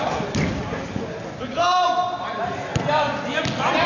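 Players shouting to each other during an indoor football game, with a few sharp thuds of the ball being kicked on the turf.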